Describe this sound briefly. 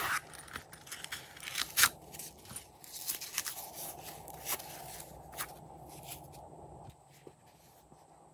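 Small plastic toy containers being handled and their lids opened, with sequins, glitter and foam shapes shaken out into trays of white glue: scattered clicks, rattles and rustling, with a few sharp snaps.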